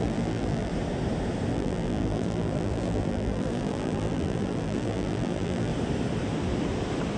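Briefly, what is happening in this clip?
Ocean surf washing in, a steady rush, with wind buffeting the microphone.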